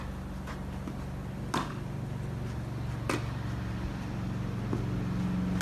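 A ball being struck and bouncing in a doubles rally: a series of sharp, short knocks at uneven intervals, the loudest about one and a half seconds in and near the end, over a steady low hum.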